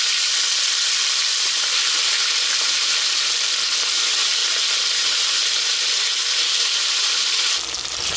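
Pieces of fish rubbed with salt and turmeric frying in hot mustard oil in a karai: a loud, steady sizzle that bursts in as the first piece drops into the oil.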